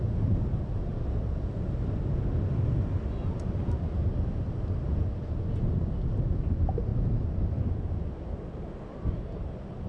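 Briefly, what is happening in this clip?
Wind buffeting the microphone over a steady wash of breaking surf, with a heavy low rumble throughout.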